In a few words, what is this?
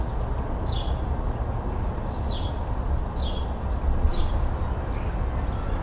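bird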